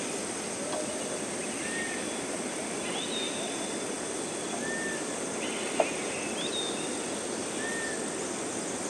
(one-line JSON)
{"title": "Mairiporã - State of São Paulo, Brazil - Brazil Atlantic Forest - Cantareira State Park - Lago das Carpas", "date": "2016-12-05 11:30:00", "description": "Recording during the morning of December 5th.\nEquipment used Sound Devices 702 & Sennheiser 8020 A/B.\nPhotograph by Ludgero Almeida.", "latitude": "-23.42", "longitude": "-46.64", "altitude": "1021", "timezone": "Europe/Berlin"}